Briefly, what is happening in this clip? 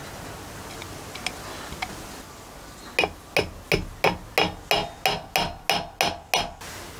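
Small steel parts of a hand drill clinking and knocking as they are handled and fitted to the gear housing.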